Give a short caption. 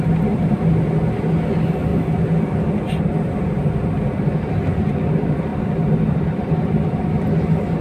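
Steady car cabin noise while driving: a constant low engine hum and road rumble heard from inside the moving car.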